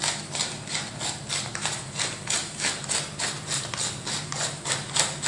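Hand-twisted pepper mill grinding, a steady run of dry crunching clicks about four a second.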